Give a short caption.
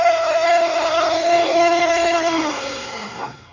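Turnigy 2826-6 2200kV brushless motor spinning an APC 6x4 electric propeller on a thrust test.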